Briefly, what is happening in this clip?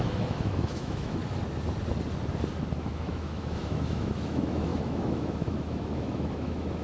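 Motorcycle engine running at low town speed, heard from a camera mounted on the bike, with wind rushing over the microphone.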